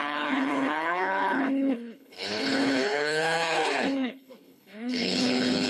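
Cows mooing: three long, loud moos one after another, with short pauses between them.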